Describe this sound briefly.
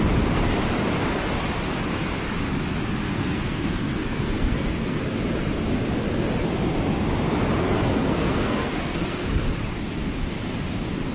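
Ocean surf washing up and draining back over the sand, swelling several times, with a steady rumble of wind on the microphone underneath.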